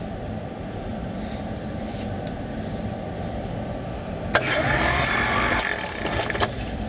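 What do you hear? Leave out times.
Brushless DC gearmotor driving a toothed belt through a plastic pulley, running in repeated test cycles.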